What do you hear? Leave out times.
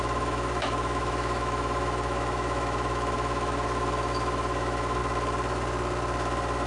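Super 8 film projector running with a steady whirring hum.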